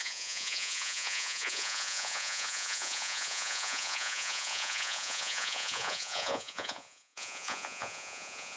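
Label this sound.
frying eggs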